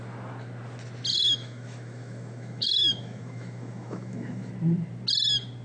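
A young silvereye (wax-eye) gives three short, high, downward-sliding calls, a fledgling calling.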